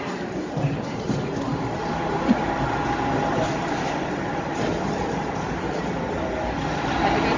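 Steady indoor background hum with faint voices of other people talking.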